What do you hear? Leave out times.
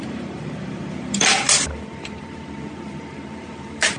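Sharp metallic clicks of needle-nose pliers and small parts knocking against a Honda Super Cub C50 cylinder head while working parts out around the camshaft.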